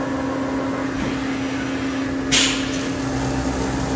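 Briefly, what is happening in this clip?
Matsuura MC-800VFDC twin-spindle CNC machining center running a cycle.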